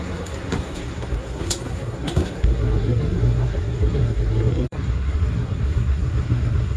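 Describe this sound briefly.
Low, steady rumble of a moving vehicle with scattered clicks and knocks.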